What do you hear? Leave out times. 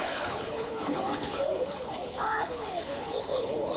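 Young children playing and chattering in a crowd, many small voices overlapping.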